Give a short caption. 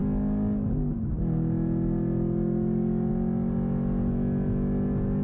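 2022 Camaro ZL1's supercharged 6.2 L V8 heard from inside the cabin through an H-pipe catback exhaust.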